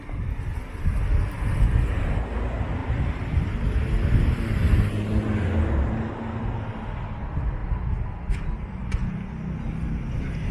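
A car passing close by on a narrow street: engine and tyre noise swell to a peak around the middle and then ease off. A couple of short clicks come later on.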